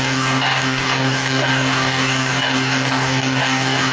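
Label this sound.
strobe light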